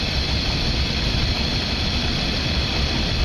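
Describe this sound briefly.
Grain pouring from a hopper-bottom trailer's open gates onto a belt unloader's grate.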